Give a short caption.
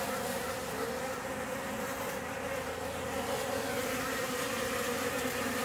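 Steady hum of many honeybees buzzing together at the hive while they feed on surplus honey left on a board.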